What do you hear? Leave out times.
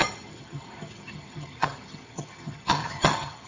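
Metal spoon knocking against a ceramic bowl while stirring a thick sauce.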